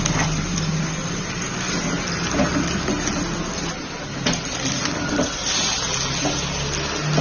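Fish roe masala sizzling in a metal kadai as it is stirred and turned over with a steel spoon, with scattered scrapes and taps of the spoon against the pan over a steady low hum.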